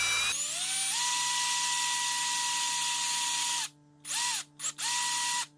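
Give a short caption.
Cordless drill boring lead-weight holes into a poplar wood lure body.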